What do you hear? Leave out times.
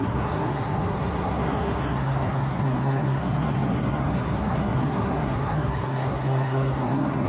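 Class 170 Turbostar diesel multiple unit at the platform with its underfloor diesel engines running.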